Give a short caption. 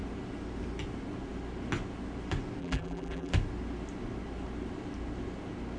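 A person eating close to a microphone.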